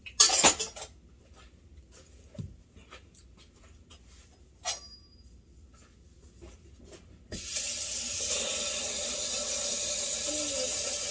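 Kitchen tap running water into the sink for about four seconds, starting past the middle and running on to the end. Before it, a few scattered knocks and clicks of kitchen work, the loudest a sharp knock about half a second in.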